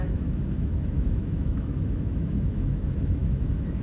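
Steady low rumble of classroom background noise, with a brief bit of voice right at the start.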